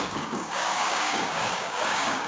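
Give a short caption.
Featherweight combat robot's electric drive motors whining through their gearboxes as it drives, in long runs with brief stops.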